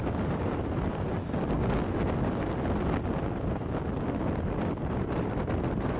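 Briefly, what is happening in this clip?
Steady wind rush over the microphone while riding along a road, with the vehicle's engine and tyre noise running underneath.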